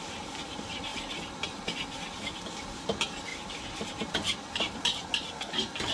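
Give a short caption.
Metal spatula clanking and scraping against a steel wok as fried rice is stirred and tossed.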